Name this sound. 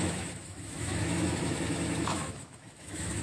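truck engine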